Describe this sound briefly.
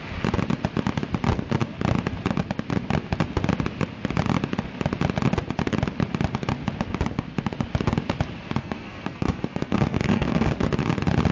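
Star mine fireworks barrage.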